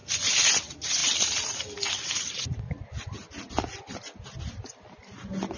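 A small potato rubbed by hand against a wet, rough stone to scrape its skin off: a loud, rasping scrape for about two seconds near the start, then quieter rubbing with a few soft knocks.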